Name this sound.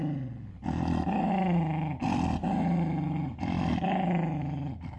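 dog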